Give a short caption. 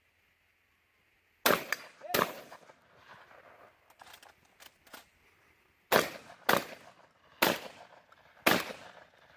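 Shotgun shots, about ten in all.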